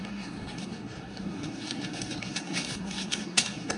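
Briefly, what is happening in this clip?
Small white cardboard box being opened by hand: scattered cardboard clicks and scrapes as the flaps are worked and the inner tray slides out.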